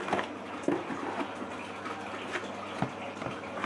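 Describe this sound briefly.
Packaging being handled.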